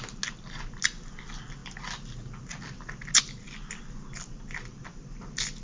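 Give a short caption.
Close-up chewing and biting of fried chicken, with crunches and wet mouth clicks at irregular moments, over a steady low hum.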